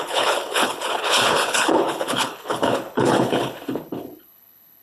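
Paper wrapping and cardboard packaging rustling and crinkling as a frying-pan handle is unwrapped and pulled out of a molded cardboard box insert, with a few sharp knocks. It cuts off suddenly about four seconds in.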